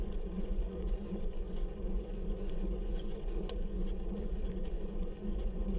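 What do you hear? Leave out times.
Steady rumbling wind and road noise on the microphone of a camera riding along on a bicycle climb, with a few faint ticks.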